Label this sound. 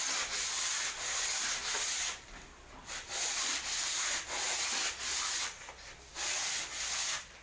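rubbing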